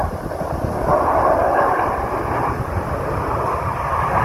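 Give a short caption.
Blue Angels F/A-18 Hornet jets flying over in formation, a steady jet roar.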